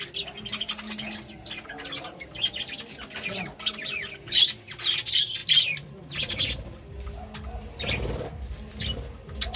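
Several budgerigars chattering and warbling in quick, high chirps. About two-thirds of the way in, a low fluttering rush of wing flaps comes as birds take off from the perch.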